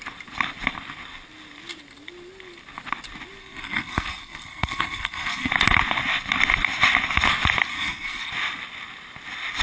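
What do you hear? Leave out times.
Irregular rubbing, bumping and clattering from a GoPro Hero 2 camera strapped to a dog as the dog moves about.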